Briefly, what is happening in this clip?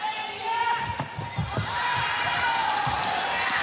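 Badminton rally: sharp racket strikes on the shuttlecock and shoes squeaking and thudding on the court floor, over a steady murmur of crowd voices in a large hall.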